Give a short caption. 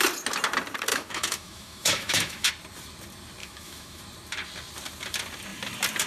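Irregular sharp clicks and snaps from hand work with thin stainless steel heat-treating foil.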